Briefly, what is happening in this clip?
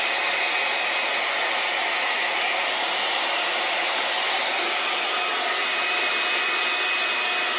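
iTeraCare THz Health Blower running steadily, the hair-dryer-like rush of its fan and air flow close to the microphone.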